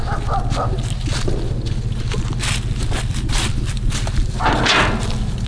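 Footsteps on leaf-covered ground with a steady low rumble underneath. A louder scraping rustle comes about four and a half seconds in.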